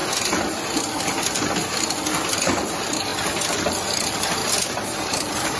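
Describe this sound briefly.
Heidelberg GTO 52 single-colour offset press running while printing envelopes: a dense mechanical clatter with many quick clicks over a steady hum.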